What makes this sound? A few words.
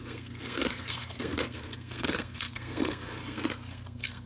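ice chewing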